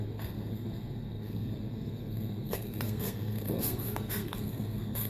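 Scissors cutting along the edge of a paper mailer envelope: faint paper snips with a handful of short clicks, most of them in the second half, over a low steady hum.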